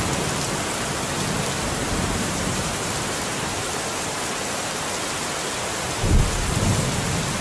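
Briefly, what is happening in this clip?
Steady rain hissing, with rolls of thunder.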